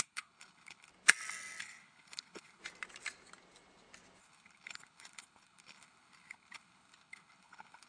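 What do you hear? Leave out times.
Hard plastic parts of a Sakura Hurricane Lockvehicle 01 toy clicking and snapping as it is handled and its shackle and panels are folded. Mostly faint scattered clicks.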